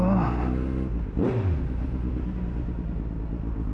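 Suzuki B-King's inline-four engine, through an aftermarket exhaust, pulling away with the revs rising. About a second and a half in the note swoops sharply down, then settles into a steady low hum.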